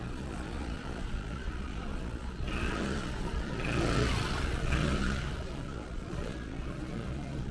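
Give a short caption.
A motor scooter passes close by.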